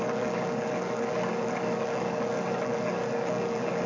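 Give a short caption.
Small metal lathe running at a steady speed: a constant motor hum with a steady whine, while the cutter is brought in for a light scratch pass to zero it.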